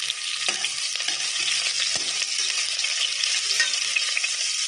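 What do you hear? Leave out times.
Sliced onion frying in hot oil with cumin seeds, a steady loud sizzle.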